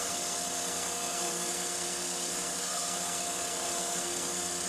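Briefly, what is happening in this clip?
1952 Heald 271 Size-Matic internal grinder running in its automatic grinding cycle: a steady high hiss and whine from the high-speed grinding spindle over motor hum.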